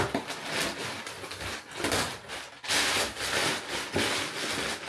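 A cardboard shipping box being opened by hand: its flaps are pulled back with a few sharp knocks and snaps, the loudest about two seconds in. From about halfway there is steady rustling of cardboard and paper packing.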